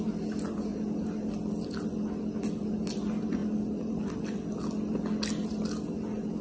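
Close-up chewing of a grilled flatbread wrap: soft wet mouth smacks and scattered small clicks as bites are chewed, over a steady low hum.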